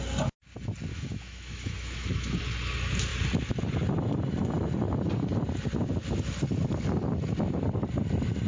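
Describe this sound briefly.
Wind buffeting an outdoor microphone.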